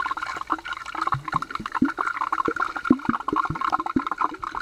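Swimming-pool water heard from a camera under the surface: a steady muffled wash with many small pops and knocks from bubbles and the water moving. It cuts in suddenly at the start.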